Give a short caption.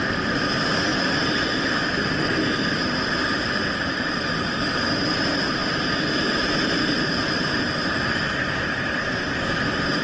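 Wind rushing over a Sony HDR-AS15 action camera during a fast downhill ski run: a steady roar with a few held whistling tones.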